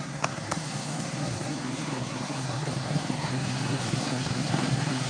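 A distant engine running steadily, its low hum slowly growing louder, with a faint click about half a second in and a short falling chirp at the very end.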